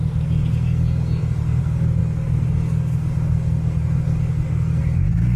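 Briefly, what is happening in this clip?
Audi RS4 B5's 2.7-litre twin-turbo V6 exhaust, with the primary catalytic converters and centre silencer removed, idling.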